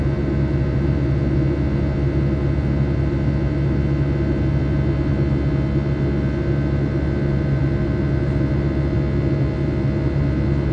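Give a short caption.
Boeing 757-300's Rolls-Royce RB211 jet engines heard from inside the cabin over the wing during the climb after takeoff. They make a steady, loud drone with a buzz of many steady tones layered over it.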